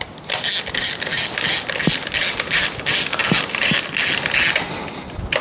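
Hand ratchet wrench clicking in quick strokes, about four a second, as bolts are run down into an outboard powerhead. Near the end it slows to a few separate clicks.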